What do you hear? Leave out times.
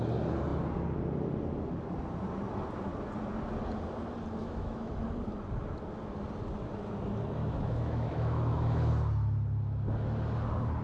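Wind rushing and buffeting over the microphone of a moving electric bike, with road noise.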